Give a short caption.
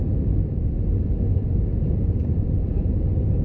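Cabin noise inside an Airbus A320-200 on final approach: a steady low rumble of engines and rushing air.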